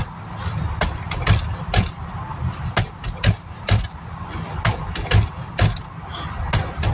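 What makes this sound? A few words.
pickup truck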